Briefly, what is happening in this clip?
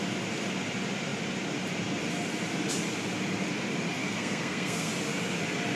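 Automatic car wash heard from inside the car.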